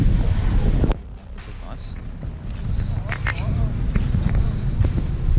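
Wind buffeting a handheld camera's microphone outdoors as a heavy, uneven low rumble. It drops off suddenly about half a second in, then slowly builds again, with faint voices of people chatting in the background.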